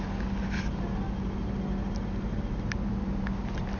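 A steady low hum that stops shortly before the end, with a few soft rustles and faint clicks over it.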